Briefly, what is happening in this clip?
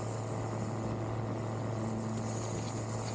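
Rotax 912 engine and propeller of an ICP Savannah ultralight at takeoff power.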